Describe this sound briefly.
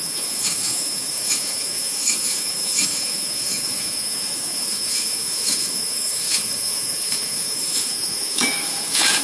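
Forest insects droning steadily at a high, piercing pitch.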